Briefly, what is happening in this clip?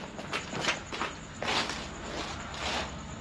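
Footsteps and scuffs on a debris-strewn concrete floor: a scatter of short, sharp clicks and knocks.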